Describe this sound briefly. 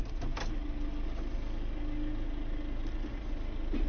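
John Deere tractor engine running steadily, heard from inside the cab while the front loader works, its pitch rising and falling a little under load.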